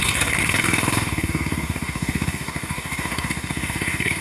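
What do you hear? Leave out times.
Dirt bike engines.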